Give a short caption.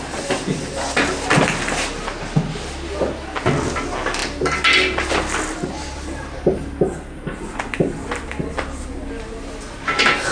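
Marker writing on a whiteboard.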